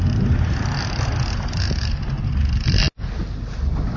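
Boat engine running steadily, with wind buffeting the microphone; the sound drops out for an instant about three seconds in.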